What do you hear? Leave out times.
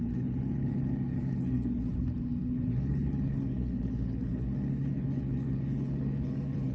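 Snowmobile engine running at low speed, its pitch rising and falling several times as the throttle is eased on and off.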